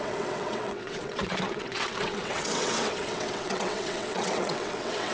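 Water running from a sink spray-head faucet onto a plastic bag, with a steady rush and several sharp plastic crinkles as the bag is handled.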